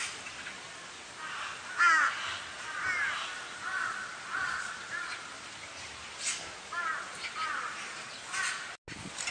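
Magpies calling: a string of short, harsh calls repeating throughout.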